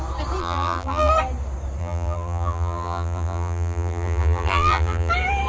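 Chickens clucking: short pitched calls about a second in and again a couple of times near the end, over a steady low rumble.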